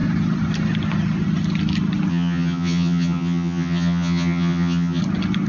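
Steady low drone of distant truck and road traffic, with scattered light clicks and rustles of footsteps through wet grass.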